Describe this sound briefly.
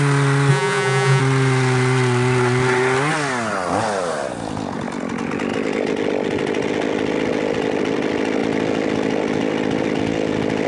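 Husqvarna 236 two-stroke chainsaw held at full throttle, cutting rounds off a small log in three long cuts, with the revs dropping briefly between cuts.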